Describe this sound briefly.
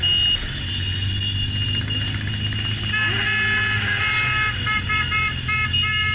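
Vehicle horns sounding over the low running of motorcycle engines.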